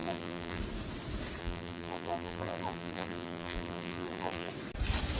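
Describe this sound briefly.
Chickens clucking now and then in short calls, over a steady high-pitched drone.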